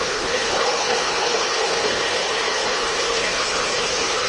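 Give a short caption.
Steady rush of a strong blown air stream, with a long-sleeve cotton T-shirt flapping in it.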